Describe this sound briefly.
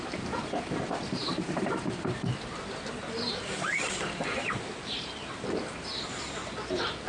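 Domestic geese calling faintly now and then, with scattered sharp clicks and shuffling.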